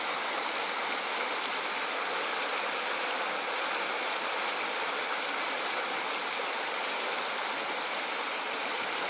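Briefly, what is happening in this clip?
Shallow rocky stream rushing over and around boulders in small rapids: a steady, even rush of churning water.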